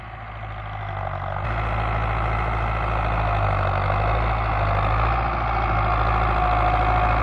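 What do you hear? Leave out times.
Farm tractor diesel engines running under load while pulling cultivators through dry soil, with a wavering whine over the engine note.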